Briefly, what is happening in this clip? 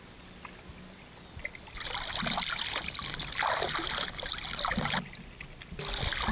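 Paddling an Advanced Elements AdvancedFrame kayak.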